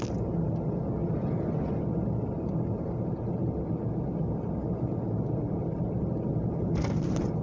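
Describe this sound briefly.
Steady road and engine noise heard inside a car driving at speed.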